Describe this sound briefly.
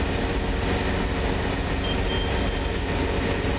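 Truck engine running steadily at highway cruising speed, a constant low drone at an unchanging pitch under road and tyre rumble, heard from inside the cab.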